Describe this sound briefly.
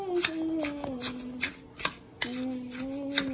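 A metal spoon clinking and scraping against a drinking glass while shaved ice is mixed into halo-halo, in sharp irregular ticks. Under it, a person hums low, held notes that step up and down.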